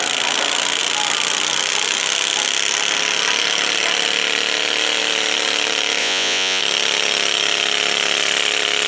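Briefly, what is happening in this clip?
Stock altered garden pulling tractor's engine running at high, steady revs while it pulls a stoneboat.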